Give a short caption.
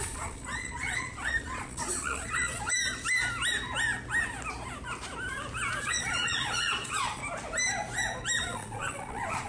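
A litter of young Cavalier King Charles Spaniel and Cavapoochon puppies crying, many short high-pitched squeals overlapping without pause, the crying of hungry puppies wanting their mothers.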